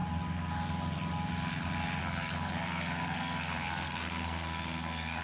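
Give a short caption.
Small single-engine propeller plane running at high power as it takes off from a grass strip and climbs past low: a steady engine and propeller drone.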